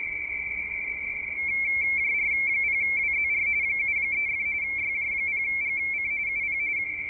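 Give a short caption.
RTTY radioteletype signal from a transceiver's speaker: a steady two-tone warble around 2 kHz, the data keyed by shifting between two tones 170 Hz apart.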